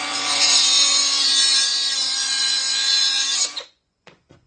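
Milwaukee M12 Fuel compact cordless cut-off wheel running at speed and cutting through the casing of a throttle cable, a steady high-pitched whine with a grinding hiss. It stops abruptly about four seconds in.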